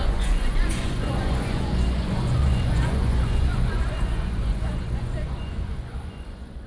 Walking at the station, Walk towards the station exit, Footsteps, The train leaves the station
Dajia District, Taichung City, Taiwan, 19 January 2017, 10:47